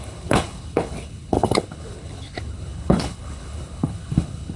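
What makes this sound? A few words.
hammer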